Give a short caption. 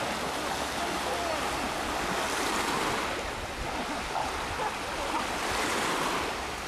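Small waves breaking and washing up a sandy shore.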